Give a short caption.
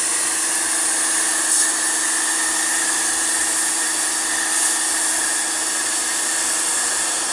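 Lutian LT501-1800A electric pressure washer running: a steady hiss from the high-pressure jet striking a brick wall and stripping old paint, over the steady hum of its 1800 W motor and pump.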